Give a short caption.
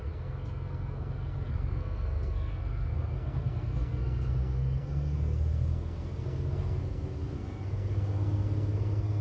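VDL DB250 double-decker bus heard from inside the passenger saloon while on the move: a steady diesel drone with a whining tone above it. The whine rises in pitch several times as the bus gathers speed, and the engine note shifts a few times.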